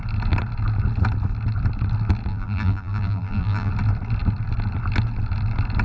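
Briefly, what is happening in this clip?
Mountain bike rolling fast over a gravel track, heard through an action camera's microphone: a steady low rumble of wind and tyre noise, with frequent sharp clicks and rattles from gravel and the bike.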